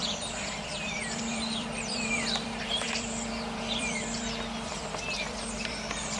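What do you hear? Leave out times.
A flock of starlings chattering: many short, overlapping falling whistles and chirps, with a low steady hum coming and going underneath.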